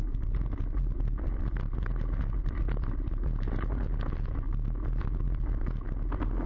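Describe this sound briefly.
Mountain bike ridden on a dirt trail: wind buffeting the microphone with a heavy rumble, tyres rolling over dirt and stones, and a rapid run of clicks and rattles from the bike over bumps.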